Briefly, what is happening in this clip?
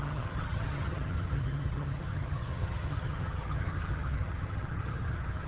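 Steady rolling noise of a road bike riding along an asphalt bike path, with a low rumble of wind on the microphone.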